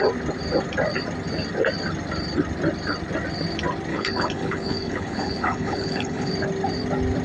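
A night insect chirping steadily, a short high chirp about twice a second. Faint scattered clicks and scuffs come in the first few seconds, and faint low steady tones join about halfway through.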